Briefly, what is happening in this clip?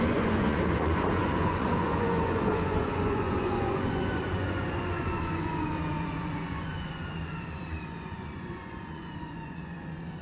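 Västtrafik X61 electric multiple unit running in and braking toward a stop. It grows louder as it approaches.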